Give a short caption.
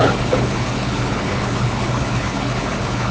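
Chicken and onion frying in a stainless-steel pan: a steady sizzling hiss with a few brief pops, over a low steady hum.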